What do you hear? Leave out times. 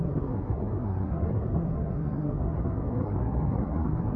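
Steady rumble of city traffic, with no single event standing out.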